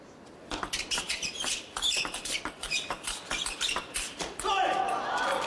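A table tennis ball clicking rapidly and irregularly off the bats and the table during a rally. Near the end comes a burst of crowd noise as the point ends.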